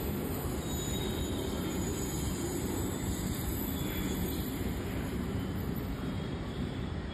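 Hyderabad Metro train pulling out of an elevated station and running away along the track: a steady rumble of wheels on rail, with a thin high-pitched tone over it that stops near the end.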